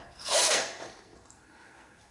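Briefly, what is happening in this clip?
Cordless drill-driver running in repeated short bursts against the steel mounting plate of a split air conditioner's indoor unit, fixing the plate to the wall, with clicks and knocks between the bursts.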